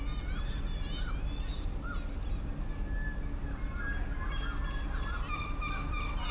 Recorded with Zoom H6 earworm 3 microphone and dummyhead, use headphones